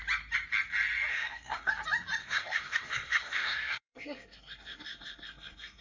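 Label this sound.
laughter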